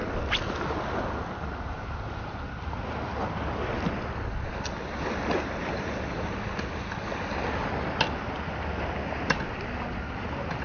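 Steady wind on the microphone over sea water lapping at the shore, with about five short sharp clicks scattered through.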